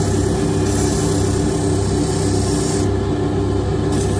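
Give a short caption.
Drill press motor running steadily, used as a lathe to spin a wooden plane knob, while a hand tool held against the turning wood rubs and scrapes it into shape.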